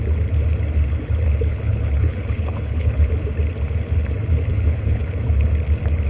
SBG, Gorg Negre - Torrent del Infern (hidro1)
Exploración con hidrófonos del torrente y la cascada.
20 July 2011, 15:00